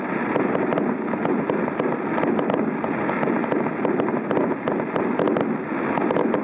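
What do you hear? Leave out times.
Fireworks going off without a pause: a dense, continuous crackle of many small sharp pops over a steady rush of noise.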